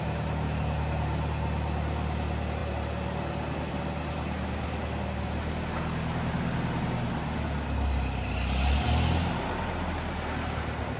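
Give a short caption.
Massey-Harris 44 tractor engine running steadily at low speed, its note dropping and rising a few times.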